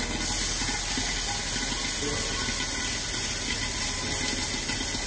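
Beef steak sizzling steadily as it sears in a very hot ridged cast-iron grill pan oiled with avocado oil.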